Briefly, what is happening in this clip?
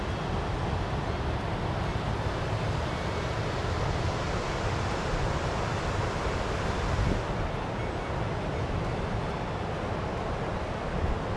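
Shallow mountain river rushing over rocky rapids, a steady loud wash, with wind buffeting the microphone in the low end.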